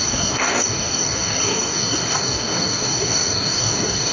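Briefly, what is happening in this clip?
Steady high-pitched insect chirring, two unbroken tones throughout.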